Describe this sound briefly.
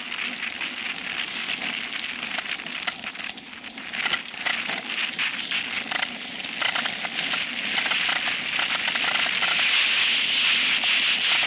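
Continuous crackling, rattling noise of a Specialized Epic Pro mountain bike descending a dirt singletrack at speed.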